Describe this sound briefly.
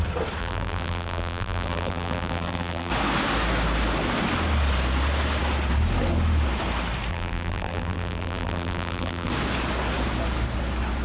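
A Land Rover Defender 4x4's engine runs under load as it wades through a muddy water hole, with water churning and splashing around its wheels. Wind rumbles on the microphone underneath.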